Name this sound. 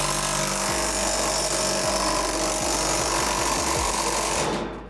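power driver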